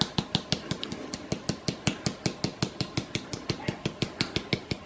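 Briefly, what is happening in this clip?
A hand-held chocolate powder shaker being shaken over a stencil.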